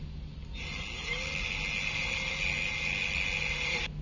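Power drill boring a hole through a metal patch plate. The drill starts a little under a second in, its whine rising as the motor spins up, runs steadily, then stops suddenly near the end.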